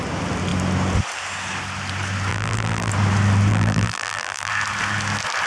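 Wood campfire under a cooking kettle crackling and hissing softly, with scattered ticks and one sharp pop a little after halfway. A steady low hum runs alongside, breaking off briefly about half a second in and stopping about three and a half seconds in.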